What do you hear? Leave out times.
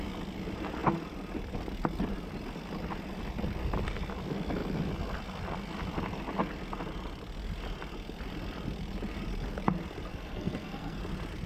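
Mountain bike running down a dirt singletrack trail: steady tyre and wind noise on the action-camera microphone, broken by sharp knocks and rattles from the bike over bumps, a handful of them standing out.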